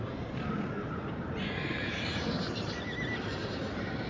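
A horse whinnying faintly from about one and a half seconds in, over a low steady background.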